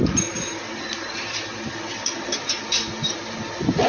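Steady low hum of an electric motor. A loud thump comes just after the start, and a few light clicks follow about halfway through.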